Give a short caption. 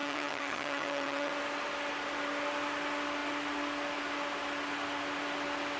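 Steady hum inside the passenger cabin of a TVZ 71-931 Vityaz-M tram: a constant tone over an even hiss from the tram's onboard equipment, with no change in pitch.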